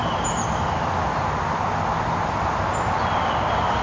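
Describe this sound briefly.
Small birds chirping off and on with short, high, falling notes over a steady low rumble of distant traffic.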